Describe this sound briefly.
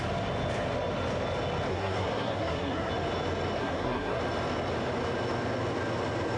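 Freight train of loaded gondola cars rolling past with steady wheel and rail noise.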